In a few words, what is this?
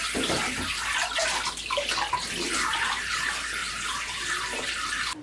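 water tap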